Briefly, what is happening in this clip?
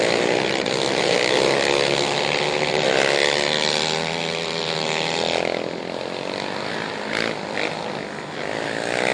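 Several racing quad ATV engines revving hard. Their overlapping pitches keep rising and falling as the quads accelerate and lift off around the dirt oval.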